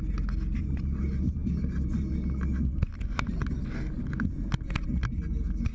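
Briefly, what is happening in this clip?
Scarab powerboat's engine running steadily as it cruises over choppy water.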